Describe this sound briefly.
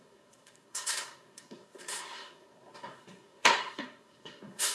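Aluminium foil crinkling in several short bursts, with a few light knocks, as filled baguette pieces are set onto a foil-lined baking tray and the foil is handled.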